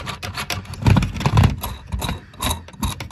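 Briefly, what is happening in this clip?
A metal hex nut being spun by hand onto a threaded metal nipple, with irregular scraping and small clicks as the fingers work it along the threads.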